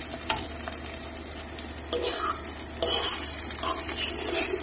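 Eggs sizzling in a frying pan while a fork stirs and scrapes them around the pan. The sizzle grows louder about two seconds in and stays up.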